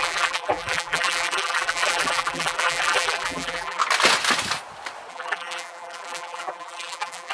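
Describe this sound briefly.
Rustling, rubbing and scraping as hands and a cloth work over a small air compressor.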